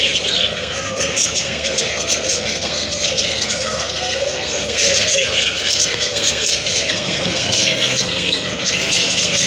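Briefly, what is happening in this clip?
A chorus of many small cage birds chirping and chattering together without a break in an aviary.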